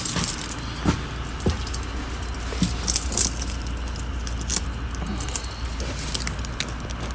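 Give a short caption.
A bunch of keys jangling and clicking as they are handled to switch on a school bus's ignition, over a steady low rumble.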